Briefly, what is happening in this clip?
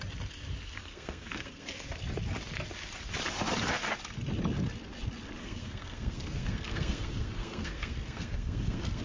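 Mountain bike riding fast down a dirt trail: tyres rolling over packed dirt and dry leaves, with wind buffeting the microphone and scattered knocks and rattles from the bike over bumps.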